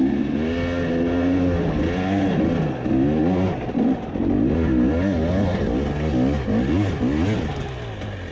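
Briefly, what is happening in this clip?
Dirt bike engine on the move, revving up and down in repeated quick surges as the throttle is worked on a rough, loose trail.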